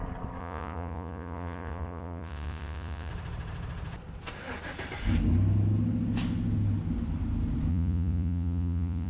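A motor vehicle's engine running with a steady low hum, growing louder about five seconds in.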